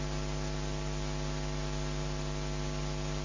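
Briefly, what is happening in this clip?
Steady electrical mains hum with a hiss in the recording.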